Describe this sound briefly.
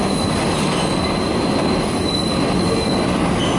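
R62A subway train's steel wheels squealing as it pulls around a tight loop curve, a high-pitched squeal over a heavy rumble.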